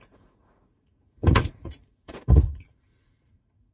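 Two loud bursts of rustling and knocking about a second apart, with a few faint clicks around them: the phone being handled and moved about.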